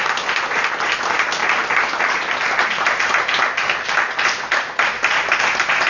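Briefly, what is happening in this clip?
Small audience applauding steadily, many hands clapping at once.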